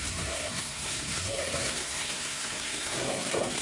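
Chicken pieces in coconut-milk percik sauce sizzling in a hot non-stick frying pan, a steady even hiss.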